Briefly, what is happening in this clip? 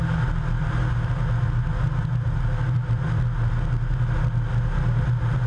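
Bass boat's outboard motor running under way at a steady cruising speed, a constant engine note with a rough low rumble under it.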